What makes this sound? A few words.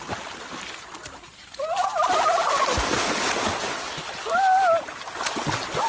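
children splashing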